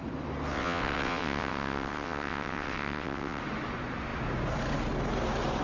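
Street traffic: vehicles passing with a low engine hum, swelling louder about half a second in and again near the end.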